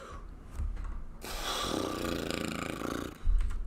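A man's long, breathy laugh close to the microphone, lasting about two seconds, followed near the end by a short, louder breath.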